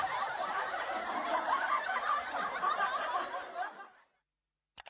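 Several people laughing and snickering, fading out about four seconds in. Two quick clicks follow near the end.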